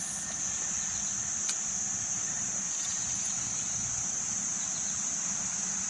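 Steady, high-pitched chorus of summer insects droning without a break, over a low rumble.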